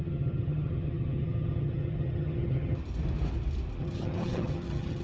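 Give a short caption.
Inside a diesel railcar running along: a steady engine drone with wheel and rail noise.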